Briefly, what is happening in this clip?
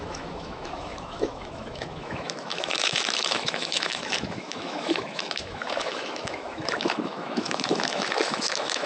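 Sea water sloshing and gurgling among concrete tetrapods at the water's edge.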